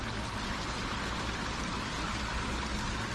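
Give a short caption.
Water from a strong-flowing spring running and splashing out of an outlet into a concrete basin.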